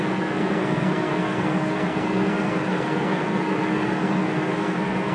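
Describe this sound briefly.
TIG welding arc from a Parweld XTM 221Di inverter burning steadily on 2 mm plate: an even hiss with a low hum under it.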